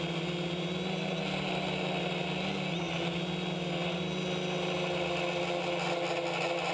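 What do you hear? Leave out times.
F450 Aerosky quadcopter's four brushless motors and propellers buzzing steadily, heard close up from the camera mounted on the drone. The pitch wavers up and down with throttle corrections.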